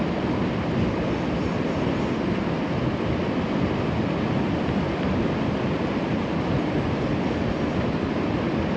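Mountain stream rushing over rocks: a steady wash of flowing water.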